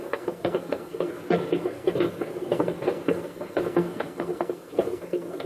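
Fireworks going off all around: a dense, irregular volley of bangs and pops, several a second, over a faint low steady hum.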